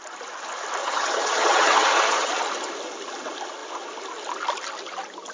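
Ocean wave washing up a beach: a rush of surf that swells to its loudest about one and a half seconds in, then fades into a softer, lower wash of water.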